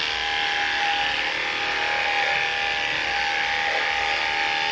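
Electric dog grooming clippers running steadily with a constant hum while clipping a Jack Russell terrier's coat.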